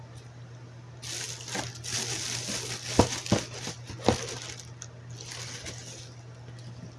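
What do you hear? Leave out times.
Plastic packaging crinkling and rustling.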